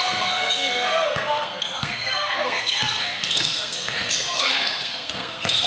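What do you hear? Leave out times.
Basketball game on a hardwood gym court: the ball dribbled in quick bounces, sneakers squeaking in short high squeals, and players and bench calling out in the background.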